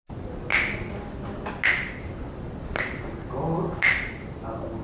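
A man snapping his fingers in a steady rhythm, about one snap a second, five snaps in all, with a faint murmur of his voice between them.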